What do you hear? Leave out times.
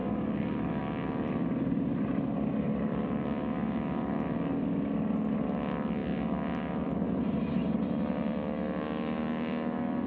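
Several North American T-6 Texans flying overhead in formation, their Pratt & Whitney R-1340 nine-cylinder radial engines and propellers droning steadily. The tone slowly sweeps up and down as the aircraft move across the sky.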